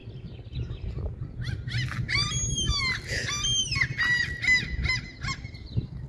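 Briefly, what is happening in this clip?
Gulls calling.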